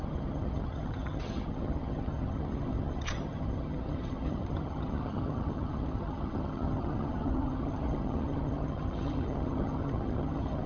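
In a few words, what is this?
background noise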